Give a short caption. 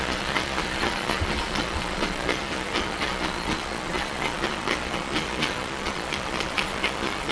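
Steam-hauled passenger train running on the rails.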